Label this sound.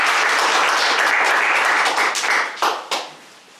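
applause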